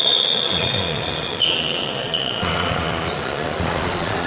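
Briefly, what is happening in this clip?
Volleyball being played in a reverberant sports hall: the ball struck and bouncing on the wooden court in a scatter of sharp hits, among players' and spectators' voices, with several short high squeaks.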